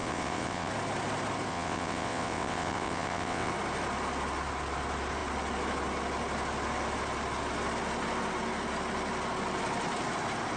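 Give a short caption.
Cummins 8.3-litre inline-six diesel engine running steadily at low speed.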